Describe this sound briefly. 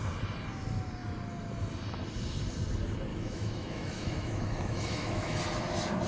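JetCat P-220RXi turbine of a scale Fiat G91 model jet whining at low throttle on landing approach.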